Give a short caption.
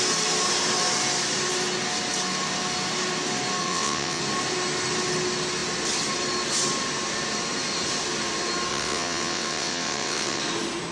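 Steady whirring of motor-driven workshop machinery.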